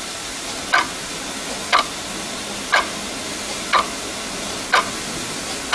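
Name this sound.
clock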